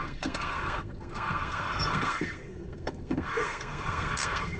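Yanmar 2GM two-cylinder marine diesel turned over slowly by hand crank, with clicks and knocks from the crank and engine and a repeated hiss of air escaping on the front cylinder. The engine turns too easily and is losing its compression, which the owner puts down to a leaking valve or head gasket.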